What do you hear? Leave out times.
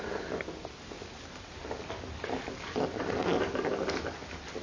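Pet rats moving about in a shallow bubble bath: light, irregular splashing and pattering of water.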